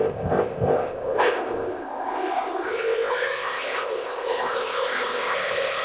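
Racing car engine accelerating, starting suddenly after a moment of silence: its pitch climbs, drops briefly about three and a half seconds in as at a gear change, then climbs again.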